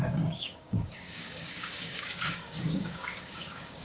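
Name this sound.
water tap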